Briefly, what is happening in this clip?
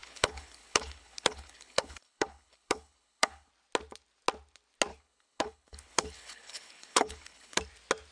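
Small hatchet chopping into a stick of wood held on a wooden plank, splitting it into kindling.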